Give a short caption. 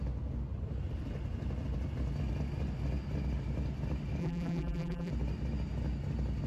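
Ford Mustang Mach 1's 5.0 V8 revving hard as it accelerates past.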